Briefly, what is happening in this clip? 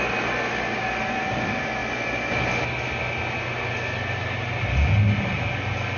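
Robinair AC refrigerant recovery machine running steadily while it pulls the old refrigerant out of the vehicle's AC system.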